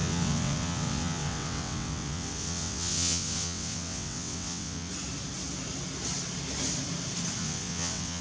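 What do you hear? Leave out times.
Outdoor background noise.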